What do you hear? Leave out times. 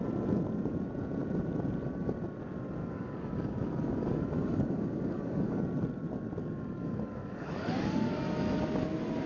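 Onboard sound of a Bix3 foam RC trainer plane in flight: wind rushing over the airframe, with the electric pusher motor's whine holding several steady tones that slide and step in pitch as the throttle changes.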